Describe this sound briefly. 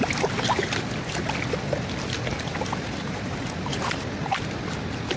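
Water sloshing and swishing as a green plastic gold pan is swirled and dipped in shallow creek water to wash gravel down, with many small clicks and splashes scattered through it.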